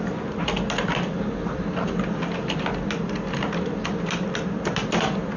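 Computer keyboard keys clicking as someone types: irregular keystrokes, with a louder cluster of clicks near the end, over a faint steady low hum.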